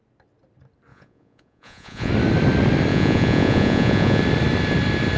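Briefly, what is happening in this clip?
Electric drill running at speed while boring a hole through a wooden knife-handle scale.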